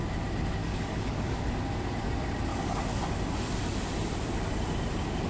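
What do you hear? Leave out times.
Passenger train running along the line.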